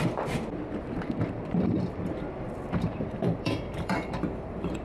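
A metal spoon and an enamel bowl give a few light clicks and knocks as a seasoning is spooned over grated carrot and cabbage. The loudest click is about one and a half seconds in, and a quick cluster follows near the end.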